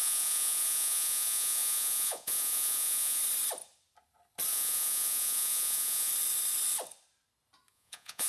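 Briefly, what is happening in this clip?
Power ratchet on a long extension spinning out the transmission bell housing bolts of a Cummins engine. It runs in four bursts of steady whine over a loud hiss, with short pauses between them.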